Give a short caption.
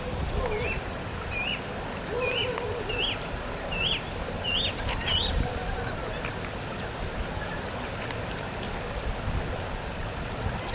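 Open-air ambience with a steady noise bed.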